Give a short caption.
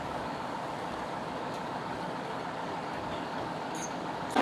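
Tatra 815 fire engine's air-cooled diesel engine running steadily while it drives the pump, with the rush of a water jet from the roof monitor.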